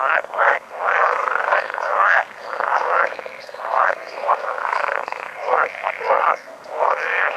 frogs chorus
amazing sounds of frogs weeding:)